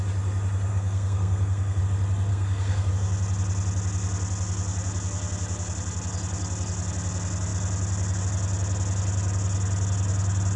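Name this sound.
diesel locomotive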